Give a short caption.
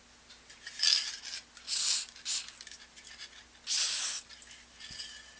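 An aerosol spray can hissing in four short bursts.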